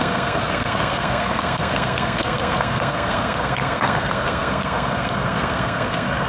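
Fried bake dough deep-frying in hot oil in a pan: a steady sizzling hiss with scattered sharp crackling pops, two of them louder about one and a half and three and a half seconds in.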